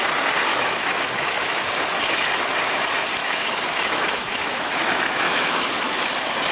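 Steady rushing hiss of skis sliding over snow while skiing downhill, mixed with wind on the microphone.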